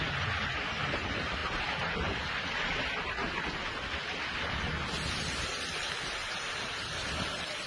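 Severe windstorm with torrential rain: a steady roar of wind-driven rain, with wind buffeting the microphone as a low rumble.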